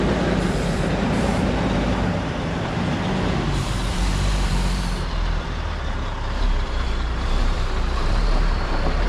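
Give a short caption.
Semi truck's diesel engine running steadily while hauling a grain trailer.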